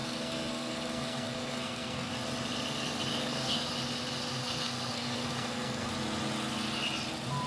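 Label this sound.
CNC mill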